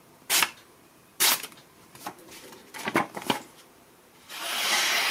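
Sharp hunting knife blade with an X12MF carbon-steel edge slicing through a sheet of printer paper, testing its sharpness: several short hissing cuts about a second apart, then one longer slice of about a second near the end.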